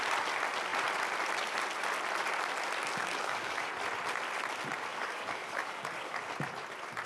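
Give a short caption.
Audience applauding.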